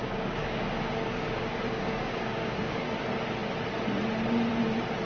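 Steady hum and hiss of a running room appliance, with a constant tone throughout. About four seconds in comes a brief low hum lasting under a second.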